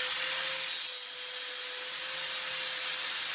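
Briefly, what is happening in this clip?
Angle grinder spinning up and grinding the burrs off the cut end of 3 mm steel box-section tube, throwing sparks.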